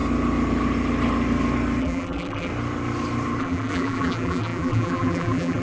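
Steady low machine hum made of several pitched tones, one of them pulsing slowly, with a few faint clicks over it.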